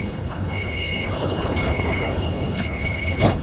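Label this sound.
door warning beeper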